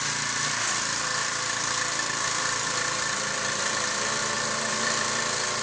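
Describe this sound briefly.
Troy-Bilt 2700 PSI pressure washer's gas engine running steadily, with the steady hiss of its water jets spraying under a round surface-cleaner attachment onto concrete.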